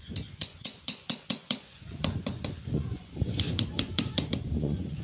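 Small hammer lightly tapping a metal piece set into a sand casting mould: a quick run of sharp metallic taps, about five a second, then a short group of three, then another quick run.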